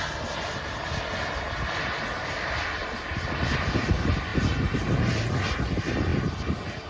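Swiwin 220 model jet turbine of a 1:4 scale Soko Galeb G-2 RC jet running: a steady rushing whine, with a low rumble that grows louder in the second half.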